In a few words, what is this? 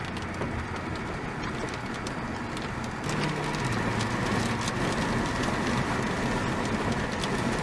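car interior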